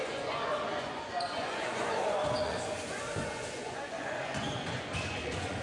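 Spectators talking in a school gymnasium, with a basketball bouncing on the hardwood court.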